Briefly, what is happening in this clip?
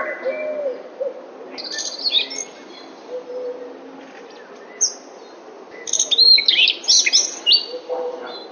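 Birdsong from several birds: runs of low, evenly repeated calls, with higher chirps and short whistles over them.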